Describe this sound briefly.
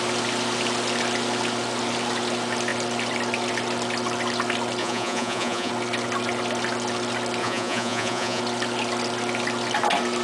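Potter's wheel motor running with a steady hum over a faint, even hiss.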